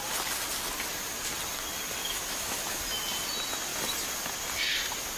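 Tropical rainforest ambience: a steady high-pitched insect drone with scattered short bird chirps, and a brief rustle about five seconds in.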